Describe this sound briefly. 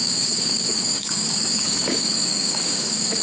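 Crickets chirring in a steady, high-pitched chorus.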